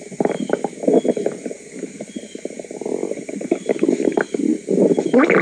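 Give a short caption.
A person's stomach gurgling and rumbling in an irregular run of bubbly gurgles and small pops.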